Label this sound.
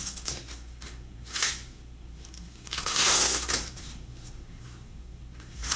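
velcro strap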